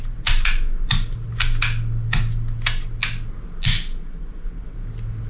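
Sharp plastic clicks from a Canare TS100 coax stripper as its cable-setting cam is turned to a preset, about ten clicks in the first four seconds, with a low steady hum underneath.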